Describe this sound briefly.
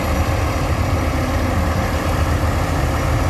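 Engine of a river cargo barge running steadily, with a low, even pulse.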